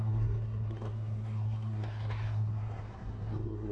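An electric bike ridden along a dirt trail: tyres rolling over dirt and wind on the microphone, over a steady low hum. A short whine rises in pitch near the end.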